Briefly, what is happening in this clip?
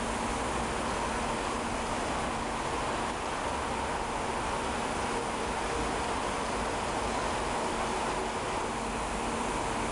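Zayer KF3000 CNC bed mill running: a loud, steady mechanical hum and whir with a faint steady tone underneath, unchanging throughout.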